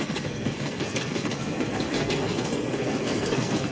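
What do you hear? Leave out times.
Double-stack intermodal freight train rolling past: a steady rumble of the cars with many sharp clacks of wheels over rail joints.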